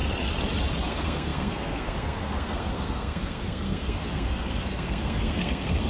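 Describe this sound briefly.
City street traffic: cars passing by one after another, each swelling and fading, over a steady street hum.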